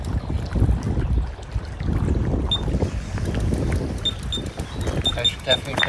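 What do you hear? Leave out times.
Wind rumbling on the microphone and small waves lapping on a rocky lake shore.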